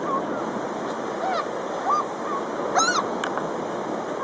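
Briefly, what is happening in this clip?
Herring gulls calling: scattered short calls that rise and fall in pitch.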